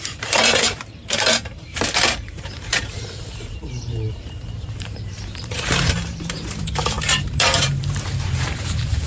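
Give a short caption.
Discarded smartphones and phone casings clicking and clattering against one another as they are picked up and sorted by hand among plastic rubbish.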